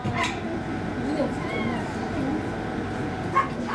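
Dogs in a veterinary hospital ward vocalizing, with short calls that rise and fall in pitch, over indistinct staff chatter.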